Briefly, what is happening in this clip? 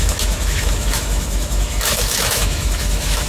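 Spring green leaves being torn from their stalks and handled on a chopping board: scattered crisp rips and rustles.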